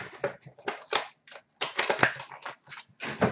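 Card-box packaging being handled: a fast, irregular run of crackles, clicks and knocks as boxes and wrapping are moved about.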